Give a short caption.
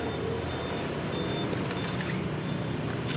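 Steady road traffic noise beside a busy street, with a faint high-pitched beep repeating on and off through it.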